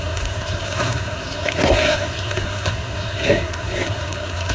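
Two soft knocks, the first about two seconds in and a fainter one about a second and a half later, over a faint steady hum.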